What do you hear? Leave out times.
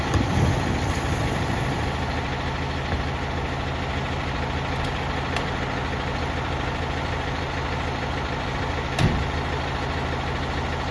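Autocar ACX garbage truck's diesel engine idling.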